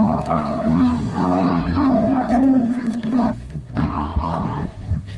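A large animal's loud, long call with a wavering pitch, followed about three and a half seconds in by a shorter one.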